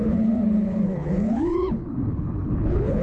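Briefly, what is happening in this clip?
FPV racing quadcopter (Armattan Rooster on DalProp 5046 props and a 5S battery) with its motors and propellers whining, the pitch swinging up and down constantly with throttle.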